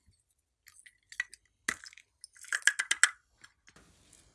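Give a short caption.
Small plastic bottles and a plastic makeup compact being handled and opened: sharp clicks and taps of plastic caps and cases, in short clusters with pauses between.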